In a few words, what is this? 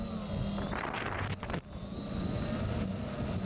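drone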